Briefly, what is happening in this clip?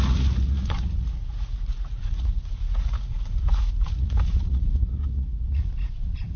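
Brambles and dry bracken crackling and snapping under footsteps as a wooden board is trodden down onto a blackberry thicket, over a steady low rumble.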